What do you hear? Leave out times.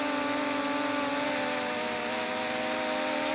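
CG035 quadcopter's brushless motors and propellers running as a steady multi-tone drone, heard through the drone's own onboard camera.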